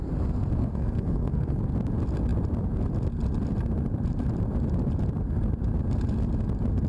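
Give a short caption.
Loud, steady wind roar buffeting the microphone of a camera on a mountain bike riding fast on asphalt.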